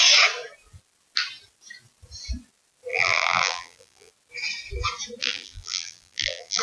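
Felt-tip marker drawing on paper: faint scratchy strokes, one at the start and another about three seconds in, then a run of shorter strokes with small clicks from about four and a half seconds in.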